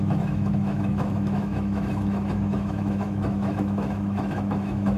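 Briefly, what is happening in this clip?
Midea front-loading washing machine in its rinse cycle: the drum motor hums steadily while the clothes tumble and slosh in the rinse water.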